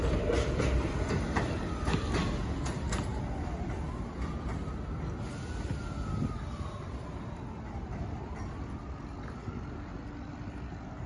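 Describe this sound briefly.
R46 subway train pulling out of an elevated station.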